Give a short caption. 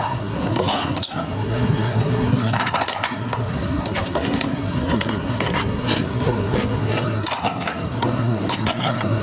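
A spinning sanding drum hums steadily while it sands the edge of a plywood disc.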